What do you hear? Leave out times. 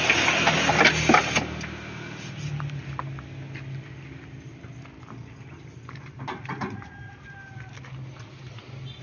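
Crash-damaged Mitsubishi Canter truck cab being pulled off its chassis.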